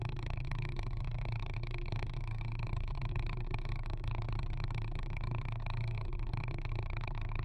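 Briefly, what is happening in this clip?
RIB boat's outboard motor running steadily, a constant low drone with no change in speed.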